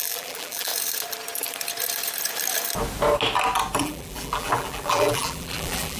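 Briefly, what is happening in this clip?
Small screwdriver turning out the screws of an oscilloscope attenuator's sheet-metal cover: faint ticks and clicks.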